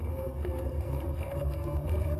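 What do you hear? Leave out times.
Wind buffeting the microphone of a camera on a mountain bike riding at race speed, a loud steady rumble.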